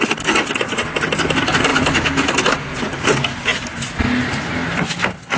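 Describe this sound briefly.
Hammer and chisel striking rusted car-body sheet metal, chopping and prying a corroded rocker panel and wheel-arch section loose.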